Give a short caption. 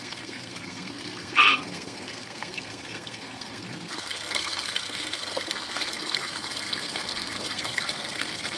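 Frogs calling with short, loud chirps, often two in quick succession, over the steady trickle and splash of a small pond fountain.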